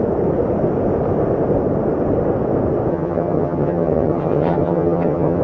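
Mountain stream rushing over rocks right beside the microphone: a steady, loud rush of water.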